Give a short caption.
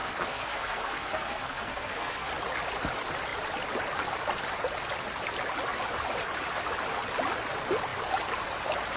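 Running water babbling steadily, with many small trickles and splashes.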